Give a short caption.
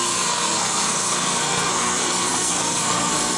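BMW 3 Series coupe on a chassis dyno, its driven wheels and the dyno rollers spinning down.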